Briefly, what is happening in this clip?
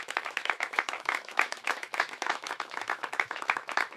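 People applauding: a dense, steady patter of hand claps.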